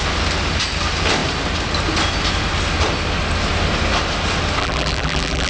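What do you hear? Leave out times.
A hydraulic demolition excavator runs steadily while its grab breaks away brick and concrete, with scattered knocks and crunches of falling masonry.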